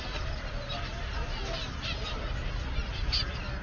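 Outdoor ambience at a busy walking attraction: a steady low rumble, with faint distant voices and short, scattered high chirps.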